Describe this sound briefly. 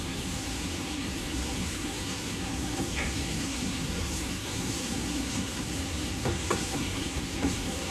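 Aquarium air pump humming steadily over a hiss of bubbling.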